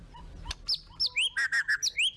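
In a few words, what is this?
songbird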